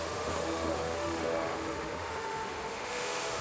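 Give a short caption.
Dyson 360 Vis Nav robot vacuum running, its suction fan and brush bar making a steady whirring noise as it drives over debris.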